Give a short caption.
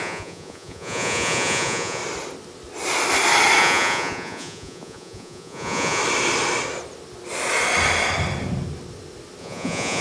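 A woman breathing slowly and deeply, long, even breaths in and out, about seven in all, while holding a yoga stretch.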